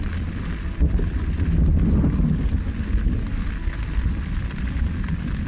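Thunderstorm: steady rain hiss under a loud low rumble that swells and eases, with a sharp knock about a second in.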